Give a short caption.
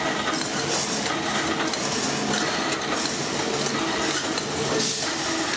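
Semi-automatic aerosol can line running: a steady machine din with continual metallic clinking and clattering over a constant hum.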